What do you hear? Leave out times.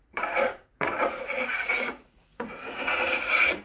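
Linbide carbide paint scraper shaving built-up paint runs off the edge of a painted door: about seven scraping strokes with short pauses between them, the blade freshly flipped to its sharp side.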